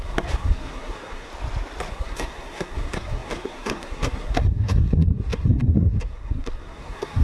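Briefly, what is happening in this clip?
Chef's knife chopping chilies on a plastic cutting board.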